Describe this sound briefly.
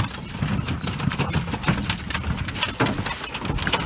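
Footsteps of a person and dogs on a wooden boardwalk: an irregular run of knocks on the timber planks. A few short bird chirps come through now and then.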